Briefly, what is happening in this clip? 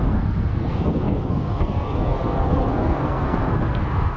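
Steady rush of wind on the microphone of a moving bicycle, mixed with the rumble of tyres on concrete pavement and passing road traffic.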